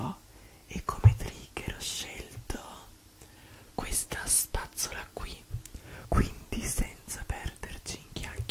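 A man whispering close to the microphone, with hissy sibilants and soft breathy syllables.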